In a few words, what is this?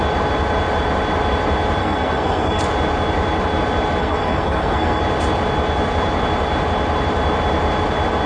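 train horn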